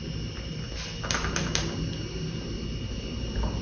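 A few faint light clicks of a small spoon against a spice jar and a glass as powdered spice is scooped and tipped in, grouped about one and a half seconds in, over a quiet room.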